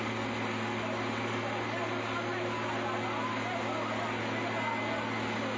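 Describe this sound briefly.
Fire truck engine running steadily to drive the hose pump, a constant low drone, with many people shouting and talking over it.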